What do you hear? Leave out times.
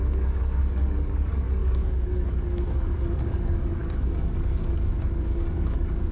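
Chenglong concrete mixer truck's diesel engine running under way, heard from inside the cab as a steady deep rumble with a constant engine hum.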